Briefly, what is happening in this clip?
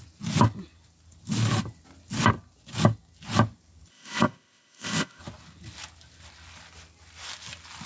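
Kitchen knife chopping vegetables on a cutting board.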